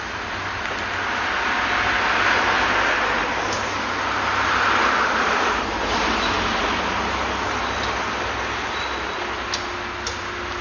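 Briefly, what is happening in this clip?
New Holland CX combine harvester running steadily while its unloading auger pours shelled maize into a semi-trailer.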